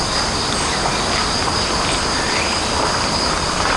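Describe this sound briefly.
Steady high trilling of an insect chorus, with a faint chirp repeating higher up, broken by a few faint knocks.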